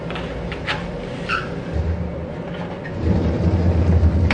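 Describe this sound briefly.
Household handling noises: scattered clicks and knocks over a steady hum.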